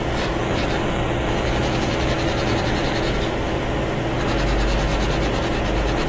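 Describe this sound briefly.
Pencil scratching across drawing paper in short hatching strokes as shadows are sketched in.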